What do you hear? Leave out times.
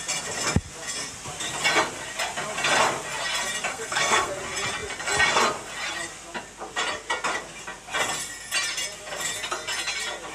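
A steam locomotive's fire being raked out.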